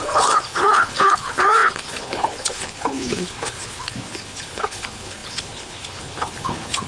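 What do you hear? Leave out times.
Chickens clucking in a farmyard.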